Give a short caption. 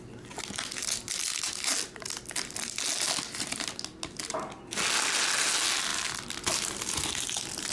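Foil wrappers of baseball card packs crinkling and tearing as they are opened by hand. The crackling comes in irregular bursts.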